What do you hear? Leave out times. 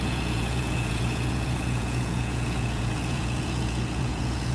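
Massey Ferguson 86 combine harvester working in barley: its engine and threshing machinery run with a steady drone and a higher whine, growing slightly quieter as it moves away.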